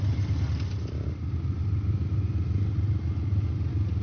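Quad bike (ATV) engine running at low revs, a steady low rumble with no rise or fall.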